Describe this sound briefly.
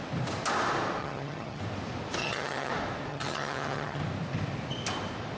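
Squash rally.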